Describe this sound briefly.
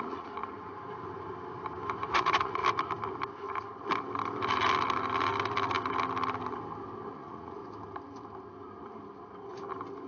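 Subaru Impreza rally car's flat-four boxer engine at speed, heard from inside the stripped cabin, its note rising and falling through gear changes and a corner.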